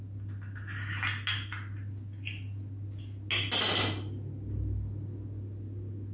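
Small hard makeup items, compacts and a brush, clicking and clattering against an open makeup case as they are handled, with the loudest clatter about three and a half seconds in.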